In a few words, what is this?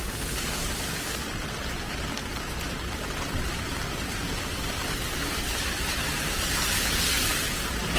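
rain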